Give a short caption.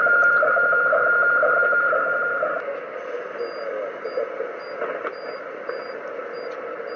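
Shortwave receiver audio from a Kenwood TS-450S transceiver in upper-sideband mode, tuned to about 8.891 MHz: a steady whistle over hiss and a fast, buzzing, rhythmic signal.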